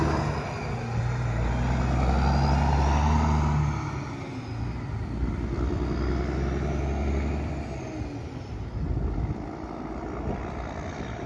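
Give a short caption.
Diesel semi-tractors hauling tank trailers accelerating past. The engines rev up and drop back in repeated steps as they shift up through the gears.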